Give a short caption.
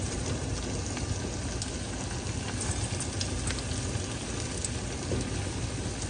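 Medu vada deep-frying in hot oil.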